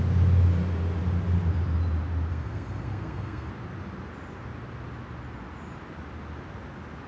Isebek-Kanal, Kaiser-Friedrich-Ufer, Hamburg, Deutschland - canal ambience
Hamburg, Isebek-Kanal at Eimsbütteler Brücke, late morning in spring, ambience /w birds (Robin & others), waves of traffic from above, two paddlers
(Sony PCM D50, Primo EM272)